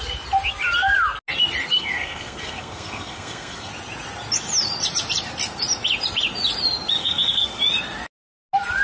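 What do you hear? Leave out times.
Birds singing and chirping.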